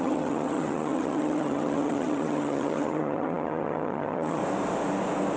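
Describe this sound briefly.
Paint spray gun hissing steadily as it sprays black paint.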